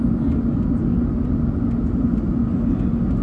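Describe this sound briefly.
Steady low rumble and hum inside a London Underground Metropolitan line train carriage, with a constant pitched hum.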